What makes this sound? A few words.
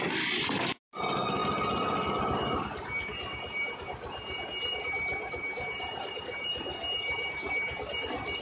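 bell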